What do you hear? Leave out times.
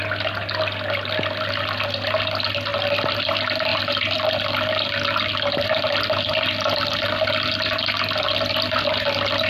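Thin stream of water from a small tabletop waterfall falling into a glass fish tank: a steady trickle and splash.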